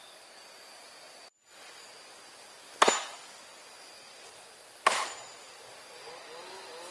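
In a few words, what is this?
tool strikes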